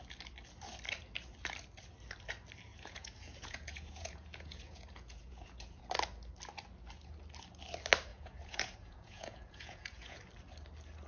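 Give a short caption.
American bulldog chewing raw meat, biting and crunching through it rather than licking it, with wet clicks throughout.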